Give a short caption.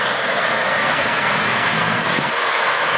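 John Deere 7760 cotton picker running as it harvests, a steady machine noise.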